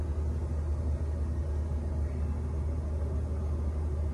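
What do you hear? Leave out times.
Steady engine and airflow noise heard inside the cabin of a Boeing 737-900 airliner, with a strong deep hum.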